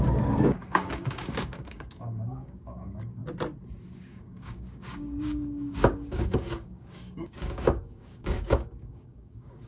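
Scattered light knocks and clicks of objects being handled, irregular and spaced out, after a denser stretch of sound stops about half a second in.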